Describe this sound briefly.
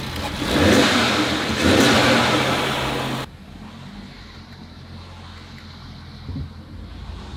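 Audi TT RS turbocharged five-cylinder engine fitted with an APR carbon-fibre intake.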